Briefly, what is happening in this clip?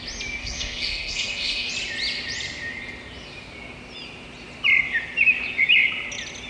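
Birds singing and calling together.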